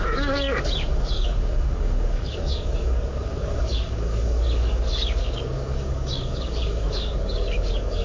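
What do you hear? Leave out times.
Small birds chirping over and over, with a few livestock bleats.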